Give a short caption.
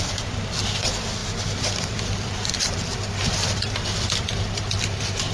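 Irregular clicks, taps and small rattles of a steel wrist watch phone being handled and a USB cable being plugged into it, over a low steady hum.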